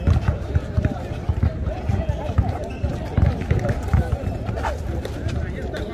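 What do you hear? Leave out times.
Basketball bouncing on an asphalt court, irregular dribbles and thumps.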